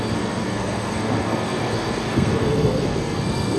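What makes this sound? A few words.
helicopter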